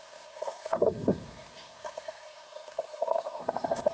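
Small clicks and knocks of hands and a screwdriver working on the parts of a metal fly reel during assembly: a couple of sharp clicks about a second in, then a quick run of small clicks and scrapes near the end.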